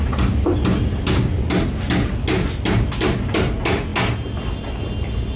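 Hands scrubbing shampoo lather into a wet long-haired cat's fur: a run of wet squelching strokes, about two or three a second, stopping a little past three and a half seconds in. A low steady hum runs underneath.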